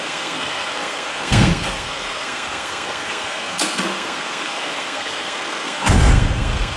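Steady hiss broken by three knocks, about one and a half, three and a half and five and a half seconds in. The last is the loudest, a heavy thump with a deep ring-out.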